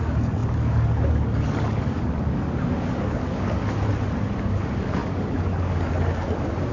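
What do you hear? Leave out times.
Boat engine running steadily with a low hum, under the rush of water and wind on the microphone.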